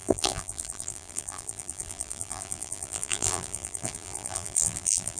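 A few small, sharp plastic clicks scattered through near silence, from Lego-style minifigure parts being handled and fitted together. The loudest pair comes about four and a half seconds in.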